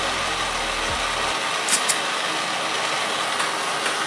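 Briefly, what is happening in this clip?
A heat tool runs with a steady, even rushing noise while a heated pick is worked into the rubber track lug to widen a tie-wrap hole.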